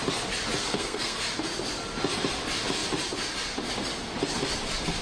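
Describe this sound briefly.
Freight train's wagons rolling past, wheels clattering over the rail joints in a steady run of clicks with a dense rushing noise.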